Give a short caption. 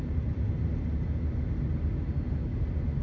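Steady road and engine drone of a car cruising on a highway, heard from inside the cabin: a loud low rumble with tyre noise.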